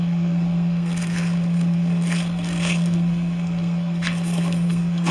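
A kitten biting and tugging at a cardboard box and sisal rope: four short bouts of crackling and tearing, the sharpest about five seconds in. A steady low hum runs underneath.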